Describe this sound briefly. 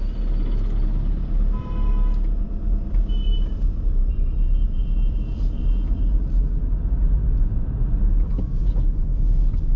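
Car driving along a road: a steady low rumble of engine and tyres.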